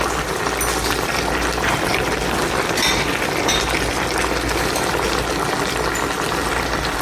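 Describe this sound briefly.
A pot of beef pochero stew simmering, a steady bubbling with a couple of sharper pops.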